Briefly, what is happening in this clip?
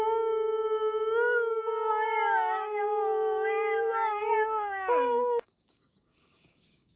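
Alaskan malamute howling.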